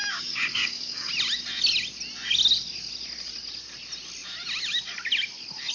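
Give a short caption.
Many birds chirping and calling over one another in quick, overlapping phrases, over a steady high trilling drone.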